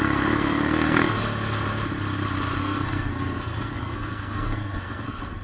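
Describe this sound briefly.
A 140cc single-cylinder four-stroke pit bike engine, heard close up from a camera on the bike, revving up hard and dropping back again and again in several long surges as the bike accelerates and slows around a dirt track.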